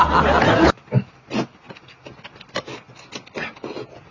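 Slurping and sipping at the table: short, irregular wet slurps of noodles being eaten and a drink being sipped from a glass. A loud wavering vocal sound cuts off abruptly about a second in, before the slurps.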